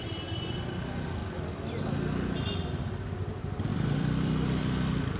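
Street traffic: a steady low rumble of vehicle engines, swelling twice as vehicles pass, with people talking in the background.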